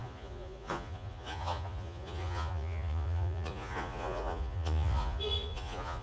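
A spatula stirring fried cabbage balls through thick, simmering Manchurian sauce in an iron kadai, with irregular scrapes and knocks against the pan and a light sizzle. A brief ringing clink comes near the end.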